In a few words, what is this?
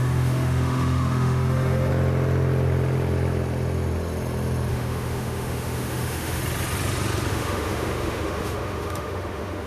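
motorcycle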